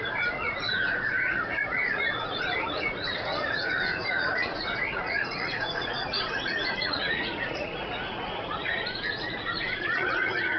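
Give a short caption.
Many caged songbirds singing at once: a dense, overlapping chorus of chirps, trills and whistles that never stops.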